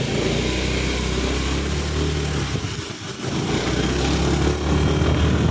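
Two-wheeler's engine running steadily as it is ridden, with a dip around two and a half seconds in as it slows to turn. Rushing wind and road noise from the ride lie over it.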